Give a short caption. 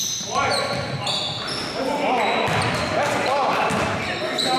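Basketball game sounds in a large, echoing gym: a basketball bouncing on the hardwood floor, with players' voices and shouts on the court.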